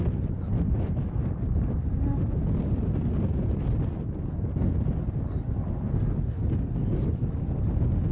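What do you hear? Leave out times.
Wind buffeting a handheld camera's microphone: a loud, steady low rumble.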